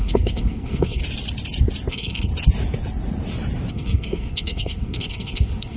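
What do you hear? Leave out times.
Marker tips scratching and rubbing on paper as areas are coloured in, with many small clicks and taps of pen and hand on the desk. A few louder stretches of scratching come in patches.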